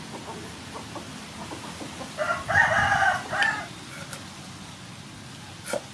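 A rooster crows once, about two and a half seconds in, for roughly a second and a half. Under it, faint taps of a knife slicing on a wooden chopping block.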